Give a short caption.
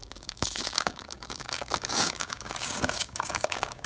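Foil wrapper of a 2016 Panini Contenders football card pack crinkling and tearing as it is opened.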